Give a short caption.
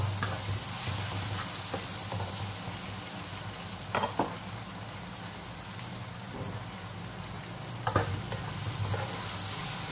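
Tomatoes, onion and whole spices sizzling as they fry in oil in a non-stick wok, stirred with a spatula that scrapes and knocks against the pan now and then.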